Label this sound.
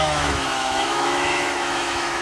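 airplane engine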